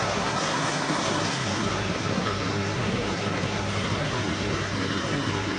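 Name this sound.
engine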